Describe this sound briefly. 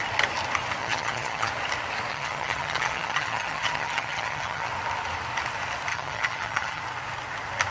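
Model train freight cars rolling past on the track: a steady rolling noise with scattered sharp clicks from the wheels on the rails, over a low steady hum.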